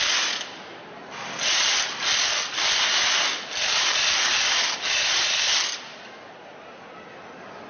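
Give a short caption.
Many hand-held wooden matracas (ratchet rattles) played together by procession members.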